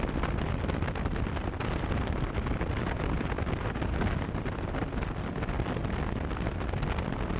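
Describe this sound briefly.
Steady wind rush over the microphone of a camera on a moving motorcycle, a dense noise heaviest in the low end, with the motorcycle's engine and road noise underneath.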